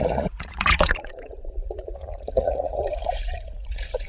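Water heard with the microphone underwater as swimmers go under: a dull, muffled swirl of water with scattered small knocks.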